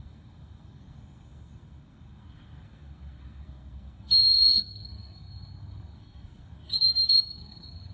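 A person blows two loud, shrill whistle blasts about two and a half seconds apart, each a steady high note. The second blast wavers. This is a whistle recall for a dog.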